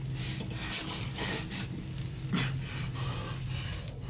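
Muffled groans and heavy breaths of a man gagged with duct tape, with a few short rustles; the loudest is a falling groan with a breath about two and a half seconds in. A steady low hum runs underneath.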